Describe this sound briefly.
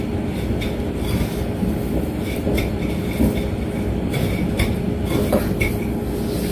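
A hand pressing and rolling a chicken drumstick in breadcrumbs on a plate: scattered light clicks and scrapes against the plate, over a steady low background hum.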